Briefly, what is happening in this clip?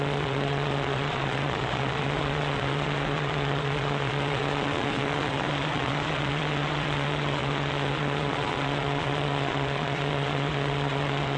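Swift 40 model plane's .46 nitro glow engine running at a steady high throttle in flight, loud and close through the onboard wing camera's microphone, its pitch holding almost constant.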